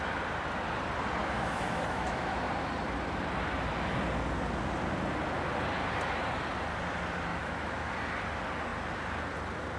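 Steady outdoor street background noise: a low rumble of traffic with an even hiss over it, swelling slightly about three and a half seconds in.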